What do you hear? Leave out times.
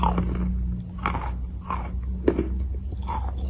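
A person biting into a block of chalk and chewing it: a dense run of sharp crunches and crumbling clicks.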